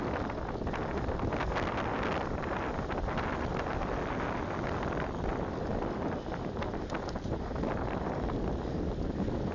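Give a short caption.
Loud, steady wind buffeting on the microphone of a camera mounted on a road bike's handlebars while riding at speed.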